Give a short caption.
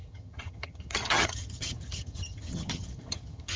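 Socket ratchet wrench clicking in runs as the gearbox bell-housing bolts are wound in, with occasional louder metal clinks and knocks.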